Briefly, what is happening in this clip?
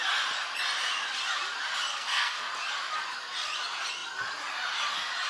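A large mixed flock of parrots, mostly mealy amazons, squawking and chattering without pause, many harsh calls overlapping into one dense din.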